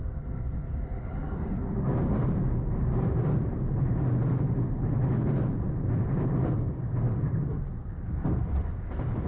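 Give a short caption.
JR East E231 series electric train running at speed, heard inside its bilevel Green car: a steady rumble of wheels on rail.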